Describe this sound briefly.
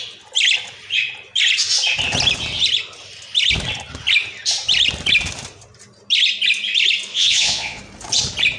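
Budgerigars chattering, a fast, high twittering of many short chirps that runs on with only brief pauses.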